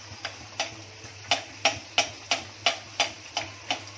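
Sharp, even clicking, about three clicks a second, over a low steady hum.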